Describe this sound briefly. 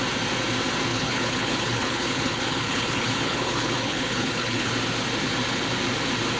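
Steady mechanical hum with a hiss, like a fan or running kitchen appliance, unchanging throughout.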